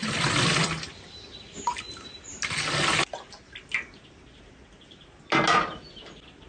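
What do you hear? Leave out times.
A metal ladle scooping milk from an aluminium pot and pouring it into a plastic jug.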